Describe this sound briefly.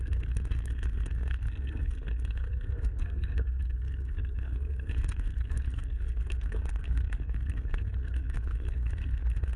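Mountain bike riding along a forest trail, heard through the camera's microphone: a steady low wind rumble with scattered clicks and rattles from the bike.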